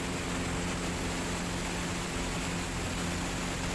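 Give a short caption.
Vans RV-7's piston engine and propeller running steadily at low power, heard from inside the cockpit.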